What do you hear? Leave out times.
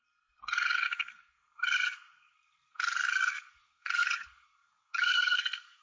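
Asian palm civet kitten calling.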